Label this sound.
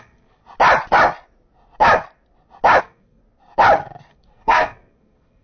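dog bark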